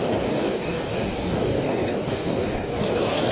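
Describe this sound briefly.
Wind buffeting the microphone and water rushing and splashing past the hulls of a Corsair F31 trimaran sailing fast in a strong breeze, a steady noise that rises and falls with the gusts and spray.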